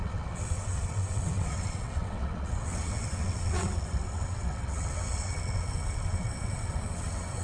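A freight train's wagons rolling past slowly, with a steady low rumble and a high-pitched wheel squeal that comes and goes. There is one sharp click from the wheels about three and a half seconds in.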